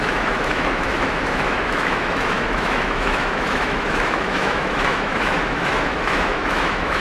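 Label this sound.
applause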